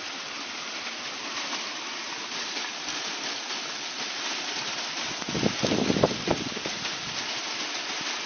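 Hail falling hard on paving flags and tarmac: a dense, steady hiss of countless tiny ticks. A brief low rumble cuts through about five and a half seconds in.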